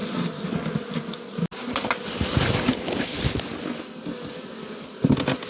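Honeybees buzzing faintly around an open hive, a low steady hum. A few light knocks from the wooden hive covers being set in place come about one and a half seconds in and shortly before the end.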